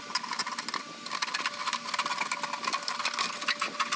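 Scissors cutting through a flexible aluminum foil dryer vent hose: a quick, irregular run of small sharp snips and crinkles of the thin foil.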